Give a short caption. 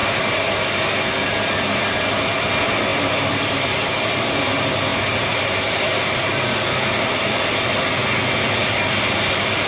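Shipyard machinery running steadily and loudly: a constant hiss across the range over a faint low hum.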